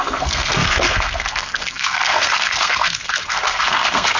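Shallow river water splashing and trickling as a fish is let go by hand and kicks away, in a dense run of small sharp splashes.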